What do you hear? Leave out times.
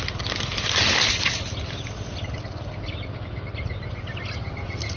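Rustling and scraping of a woven plastic sack and leaves around papaya fruit at close range, with wind buffeting the microphone.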